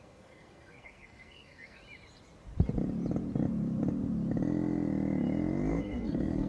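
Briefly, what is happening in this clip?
A few bird chirps over quiet outdoor ambience.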